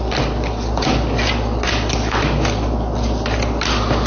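Tarot cards being shuffled and handled by hand: a run of irregular light snaps and flicks of card stock.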